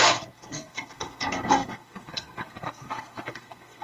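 Trading cards being handled and flipped through by hand: a sharp snap just after the start, then a run of faint light clicks and rustles of card against card.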